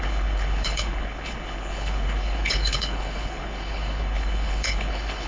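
Metal spoon clinking against a ceramic bowl and plate as food is served: a few sharp, brief clinks about a second in, a small cluster near the middle and one more near the end.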